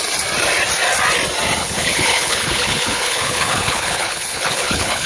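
Homemade electric pressure washer running, its 1 HP motor pump driving a water jet: a steady, dense hiss over a motor hum.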